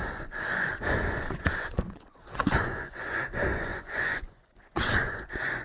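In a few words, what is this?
breathing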